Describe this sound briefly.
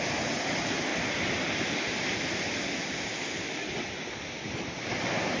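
Sea surf washing onto a sandy beach, a steady rushing noise of breaking waves.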